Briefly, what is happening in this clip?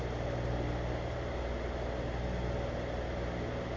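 Steady mechanical hum of a running machine.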